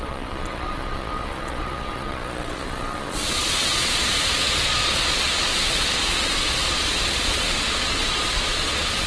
dresden, main station, main hall - dresden main station walk
walk through Dresden main station, crossing various departents: main hall, shop areas, platforms (binaural recording)
7 December 2011